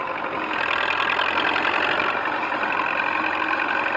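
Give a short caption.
Vintage Caterpillar crawler tractor's diesel engine running steadily under load as it pulls a trailed plough, with the crack of its exhaust; it grows louder and rougher.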